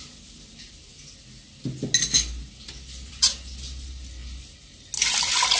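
A metal spoon clinks and scrapes against a stainless steel pot and a small spice dish, with a few sharp knocks. About five seconds in, a glass of water is poured into the pot, a loud, steady rush of noise.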